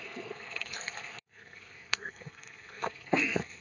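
Frogs calling faintly in short croaks along a reedy shore at night, with a few sharp clicks. The sound drops out for a moment about one and a half seconds in.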